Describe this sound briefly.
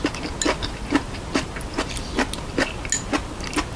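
A person chewing a mouthful of cabbage and green onion close to the microphone: an irregular run of short, wet crunching clicks.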